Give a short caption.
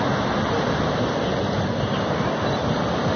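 Ocean surf breaking and washing up a sandy beach.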